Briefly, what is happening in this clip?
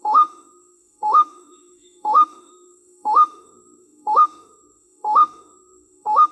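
White-breasted waterhen (ruak-ruak) calling.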